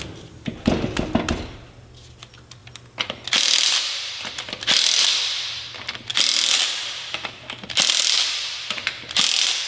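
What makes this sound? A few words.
impact wrench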